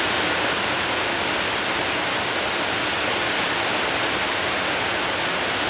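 Steady, even rushing hiss that does not change at all; no distinct events stand out above it.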